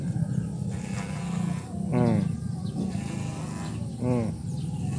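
Corded electric hair clipper buzzing steadily as it cuts through hair. Twice, about two seconds apart, an animal calls over it, each call falling in pitch.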